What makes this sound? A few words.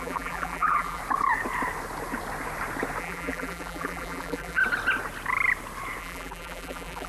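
frog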